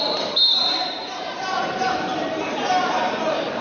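Referee's whistle blown twice, a shrill steady tone: a short blast right at the start, then a longer one about half a second in, restarting the wrestling bout.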